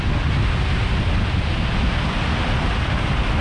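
Scirocco wind buffeting the microphone in a steady low rumble, over the continuous wash of surf on the shore.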